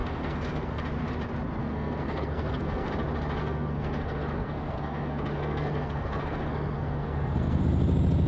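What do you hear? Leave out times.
Peterbilt cabover semi-truck's diesel engine pulling steadily at highway speed, a constant low drone under wind and road noise.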